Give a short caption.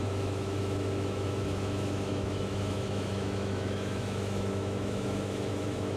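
Motorboat engine running steadily under way, a constant hum with rushing water and wind noise over it.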